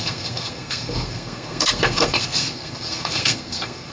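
A shaker canister of grated parmesan being shaken and tapped over a pan of pasta: a few sharp clicks, three in quick succession about two seconds in and another a little later.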